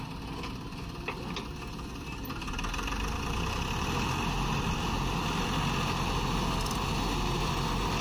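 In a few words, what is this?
tractor engine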